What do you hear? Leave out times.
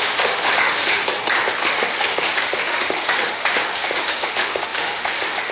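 A group of people clapping their hands together continuously, a dense crackle of claps echoing in a hall.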